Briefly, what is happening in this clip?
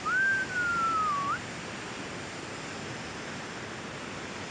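Steady rush of the Aharbal waterfall.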